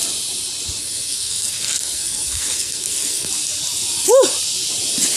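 Steady high-pitched hiss of insects in a field, with one short rising-and-falling vocal sound about four seconds in. Near the end come a few faint knocks and a low thud as a grub hoe digs into the soil.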